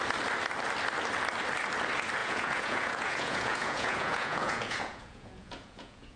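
Audience applauding, dying away fairly suddenly about four and a half seconds in, followed by a few faint knocks.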